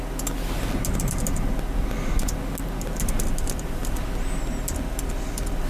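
Typing on a computer keyboard: irregular, light key clicks as a short shell command is typed.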